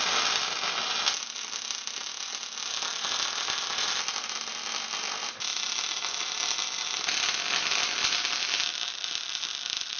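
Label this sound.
welder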